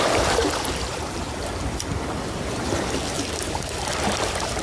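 Small sea waves lapping and washing against shoreline rocks. Clothing rustles against the microphone in the first second, and a single sharp click sounds about two seconds in.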